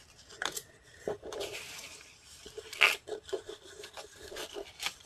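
Paper collage pieces being handled and slid into place: soft rustling and crinkling with small clicks, one sharper crackle about three seconds in.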